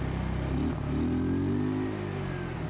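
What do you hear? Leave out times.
150cc GY6 four-stroke single-cylinder scooter engine running rough, unable to hold consistent revs.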